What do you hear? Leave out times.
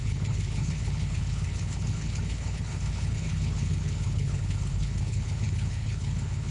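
Ford 289 small-block V8 with FiTech throttle-body fuel injection idling steadily while warming up from a cold start. A ticking off the left bank comes from a loose rocker arm.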